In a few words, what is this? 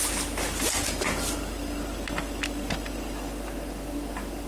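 handling noise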